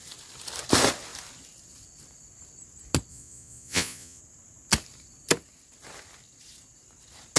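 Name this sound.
machete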